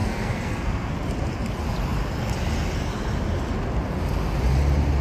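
Road traffic noise: cars going by on a nearby street, a steady rush with a deeper rumble that swells near the end.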